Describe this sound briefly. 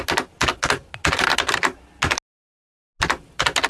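Keyboard typing.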